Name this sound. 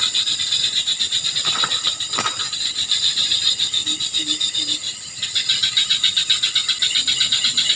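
insects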